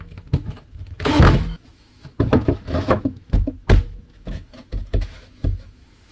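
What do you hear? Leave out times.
Cordless drill-driving screws into timber boards: two long runs of the motor that grow louder as they go, and several shorter spins, with sharp knocks and clicks of the wood and screws being handled between them.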